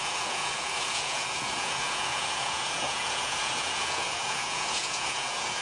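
Hand-held hair dryer blowing steadily, a loud even rushing noise.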